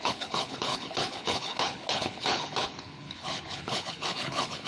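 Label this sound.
grater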